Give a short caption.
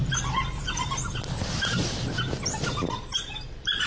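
A pack of African wild dogs twittering.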